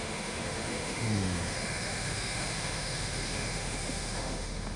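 Honda CR-V engine idling steadily, with a short low falling sound about a second in.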